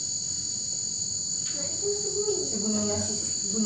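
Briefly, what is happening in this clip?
Crickets trilling steadily in two unbroken high-pitched tones, with no break or change.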